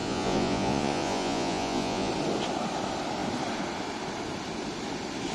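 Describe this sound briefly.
Sea surf washing steadily onto a beach, with wind on the microphone.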